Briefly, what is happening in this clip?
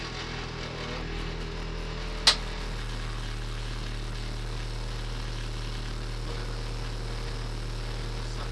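Renault Clio RS rally car's four-cylinder engine settling as the car slows to a stop.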